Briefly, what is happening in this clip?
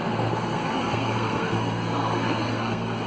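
CrossCountry Class 221 Super Voyager diesel-electric train moving along the platform, its underfloor diesel engines giving a steady low drone over the rumble of the train.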